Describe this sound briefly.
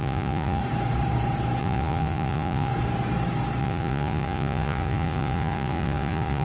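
Steady hum of operating-room equipment: a constant low drone with one unwavering high-pitched tone over it. There are a few faint clicks.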